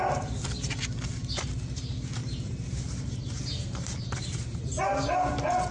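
A dog barking: a single bark just after the start, then three quick barks about four and a half seconds in. A steady low hum runs underneath.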